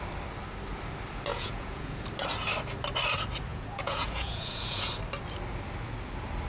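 Metal spoon and fork scraping and clicking against a plate while picking flesh off a fried mackerel: a handful of sharp clinks and a longer scrape about midway.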